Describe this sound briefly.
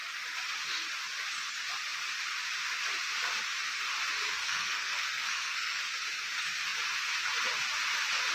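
Light rain falling steadily on trees and leaves, an even hiss that slowly grows a little louder.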